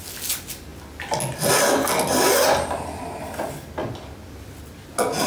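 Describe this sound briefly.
Spokeshave shaving a wooden stick held in a shave pony.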